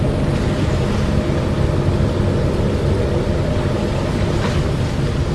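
Steady low drone of a cabin-cruiser motorboat's engine running under way, mixed with wind rumble on the microphone.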